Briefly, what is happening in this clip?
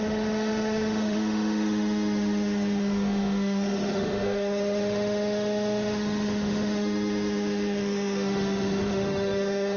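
Motorcycle engine running hard under the rider, recorded by a camera mounted on the bike.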